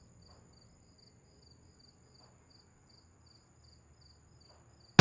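Crickets chirping steadily in a high pulsed trill, then a single sharp shot from a .22 LR bolt-action rifle near the end.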